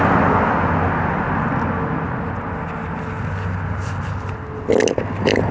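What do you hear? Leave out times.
Hammer striking the steel core of a microwave oven transformer to knock it apart and free the copper winding.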